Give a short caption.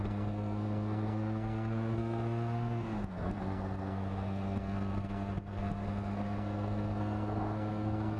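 2005 Honda Rebel 250's air-cooled parallel-twin engine pulling away and accelerating up through the gears.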